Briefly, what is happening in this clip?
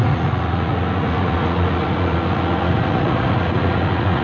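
Motor vehicle engine running on the move, with wind and road noise.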